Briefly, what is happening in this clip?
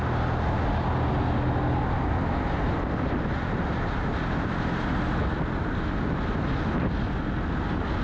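Keeway Superlight 125 cruiser motorbike riding at steady road speed: the engine runs evenly under a steady rush of wind and road noise, shifting slightly in pitch along the way.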